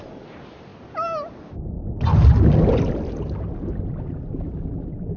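A short cat-like meow, wavering in pitch, about a second in, over a soft hiss. About a second later comes a rush of noise like surf breaking, which fades slowly.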